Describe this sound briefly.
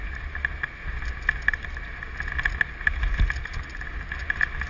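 Mountain bike riding fast down a dirt forest trail: steady rumble and rattle from the tyres and bike on the rough ground, with wind on the microphone.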